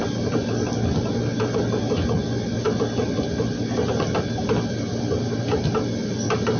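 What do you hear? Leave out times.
Treadle spinning wheel running as yarn is spun, its flyer and bobbin turning, with a steady low running sound and light, irregular clicking and rattling from the wooden mechanism.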